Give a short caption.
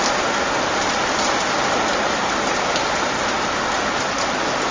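Steady rain falling.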